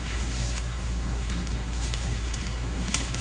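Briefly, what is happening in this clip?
Paper journal pages being handled and turned, heard as scattered soft rustles and light clicks.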